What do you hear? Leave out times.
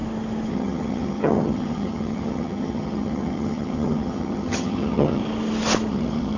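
Heavy diesel machinery running steadily with a constant hum.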